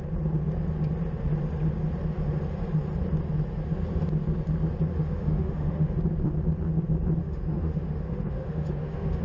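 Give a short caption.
Steady rush of wind over the microphone of a camera riding with a racing bicycle at speed, a loud, unbroken rumble with road and tyre noise mixed in.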